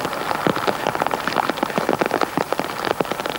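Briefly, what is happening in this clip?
Rain falling, with many separate drops striking close by in a dense, irregular patter of ticks.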